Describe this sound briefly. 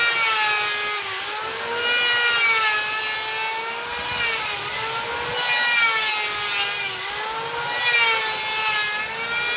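Handheld electric sander worked back and forth over a wooden door frame, its motor whine dipping and recovering with each stroke as it bears on the wood.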